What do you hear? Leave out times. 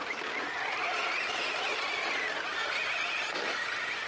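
Electric radio-controlled short-course trucks, a Traxxas Slash among them, driving on dirt.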